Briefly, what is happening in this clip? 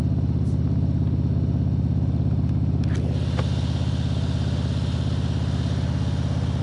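A touring motorcycle's engine running at a steady cruise, with wind and road noise.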